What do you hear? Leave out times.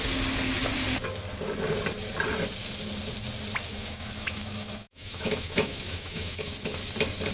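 Sliced onions sizzling in a hot ridged grill pan while a silicone spatula stirs and scrapes them.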